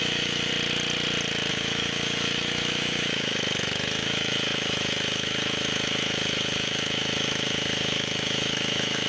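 Small 2.5 horsepower gasoline engine driving an alternator as a generator, running steadily. About three seconds in its speed dips briefly and then settles again.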